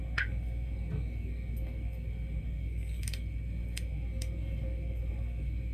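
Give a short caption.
Scattered light clicks and taps of a small plastic figure and its cardboard packaging being handled.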